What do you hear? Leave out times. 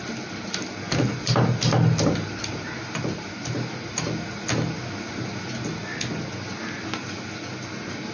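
Hands working thick wet masala paste onto raw fish pieces.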